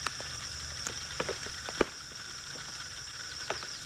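Footsteps on dry fallen palm fronds and debris, with several sharp snaps and cracks, the sharpest about two seconds in, over a steady high-pitched whine in the background.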